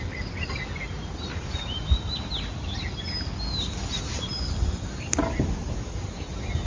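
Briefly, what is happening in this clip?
Birds chirping at dusk: many short calls and quick whistling glides, scattered and overlapping, over a low rumble of outdoor background noise.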